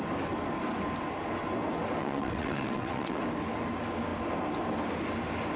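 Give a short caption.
JR 185 series electric train running, with the steady noise of its wheels on the rails and its running gear heard from the driver's cab, and a faint steady high tone underneath.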